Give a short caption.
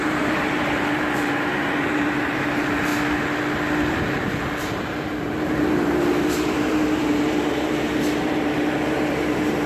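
New Holland skid steer loader's diesel engine running steadily as the machine drives, with a constant whine over the engine.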